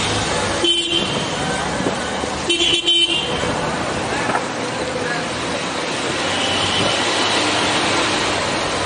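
Busy city road traffic, a steady mix of engines and tyres, with vehicle horns tooting twice: a short toot about half a second in, and a longer, broken toot about two and a half seconds in.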